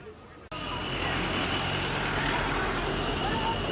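Road traffic noise with a low engine rumble and background voices, starting abruptly a little under a second in after a short stretch of quieter chatter. A thin steady high tone sounds over it, drops out and comes back.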